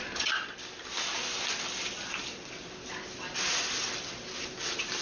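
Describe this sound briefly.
A paper trimmer's blade drawn along its track, slicing strips off a sheet of white paper.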